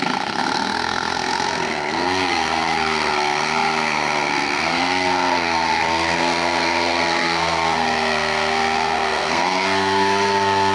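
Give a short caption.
Vintage chainsaw running at full throttle while cutting through a log.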